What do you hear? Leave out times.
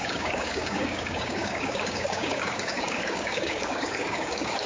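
Shallow stream water flowing and splashing over rocks, steady and even throughout.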